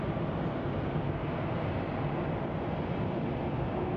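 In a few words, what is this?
aircraft engine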